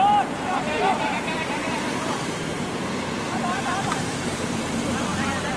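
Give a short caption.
Short shouts and calls from voices across a football pitch during open play, in a few scattered bursts.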